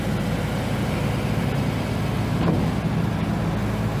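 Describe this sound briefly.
Kubota SVL95-2 skid steer's four-cylinder turbo diesel engine running steadily.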